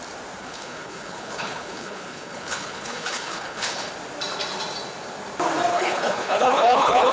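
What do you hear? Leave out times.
Low background noise with a few faint clicks and clinks.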